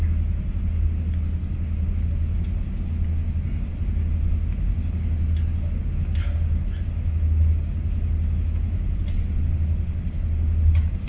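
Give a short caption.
Passenger train running at speed, heard from inside the carriage: a steady low rumble with a few faint clicks.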